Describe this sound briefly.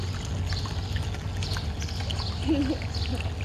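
Small splashes and water lapping around a toy boat propelled across a pool, over a steady low rumble.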